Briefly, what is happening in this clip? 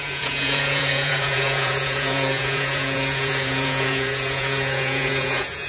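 Handheld power tool running steadily against a length of timber.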